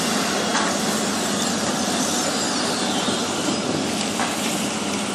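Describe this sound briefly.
Heavy construction machinery working, chiefly a tracked excavator's diesel engine running as it digs, with a few knocks and clanks.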